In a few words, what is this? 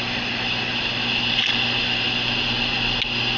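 background noise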